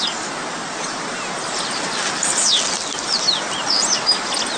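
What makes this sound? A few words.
bird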